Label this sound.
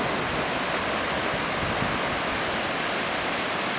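ocean waves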